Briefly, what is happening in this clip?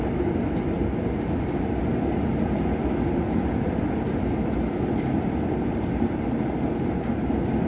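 Thunderstorm: a continuous low rumbling noise with a few faint clicks.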